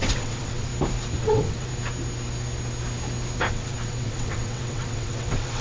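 A steady low hum with a few faint, scattered clicks.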